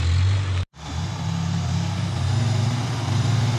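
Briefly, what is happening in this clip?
Backhoe loader's diesel engine running while its front bucket works the soil, its pitch shifting up and down with the work.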